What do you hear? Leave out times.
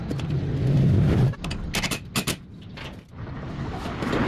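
Homemade remote-control bulldozer's hydraulic system running, its low hum swelling and easing several times as the cylinders work.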